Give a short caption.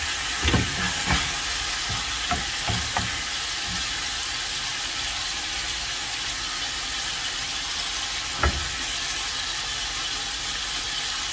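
Chicken wings sizzling as they sauté in a ceramic-coated frying pan, while a spatula stirs them and knocks against the pan at irregular moments.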